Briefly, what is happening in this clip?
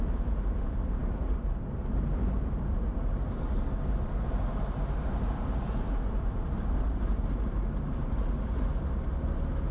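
Car's road and engine noise heard inside the cabin while driving, a steady low rumble with tyres running on wet pavement.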